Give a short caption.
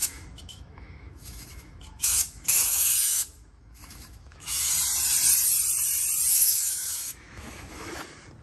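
Aerosol tyre-shine spray hissing onto a tyre sidewall: a few short bursts.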